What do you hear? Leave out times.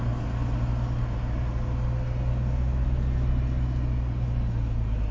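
Steady low rumble of a car on the move, engine drone and tyre noise heard from inside the cabin.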